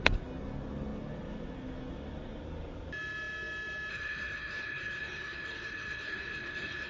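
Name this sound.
traffic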